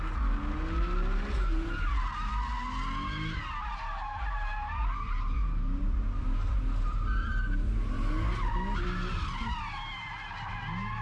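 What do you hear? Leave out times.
A BMW drifting: its tyres squeal in a long, wavering screech while the engine revs up again and again underneath.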